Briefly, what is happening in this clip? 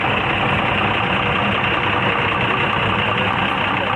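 Motor vehicle engine running steadily together with road noise, heard from inside the vehicle.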